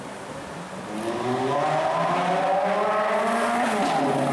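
Ferrari F430's V8 engine accelerating past, its revs climbing for about three seconds before the pitch drops sharply as it goes by.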